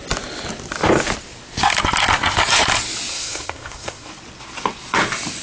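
Plastic Blu-ray eco case being handled and opened: a few sharp clicks and taps, about a second of rustling and scraping, then another sharp click a little after four and a half seconds in.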